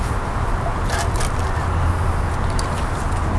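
Steady outdoor background noise with a low rumble, and a few faint clicks.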